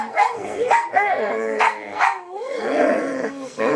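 Dog vocalizing for attention: a run of short yips and whines, then wavering calls that rise and fall in pitch, ending in a longer held call.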